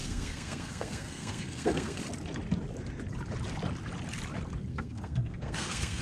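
Wind buffeting the microphone and water lapping around a small boat's hull, with a few short splashes and knocks from a plastic jug dipped over the side and emptied into a fish cooler.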